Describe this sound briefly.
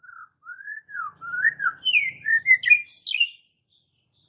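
White-rumped shama singing in varied bursts of rapid chattering notes and clear whistles.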